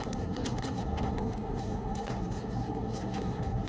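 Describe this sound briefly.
Trading cards being handled and slid against one another in the hands.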